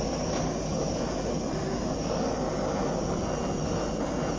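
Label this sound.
torch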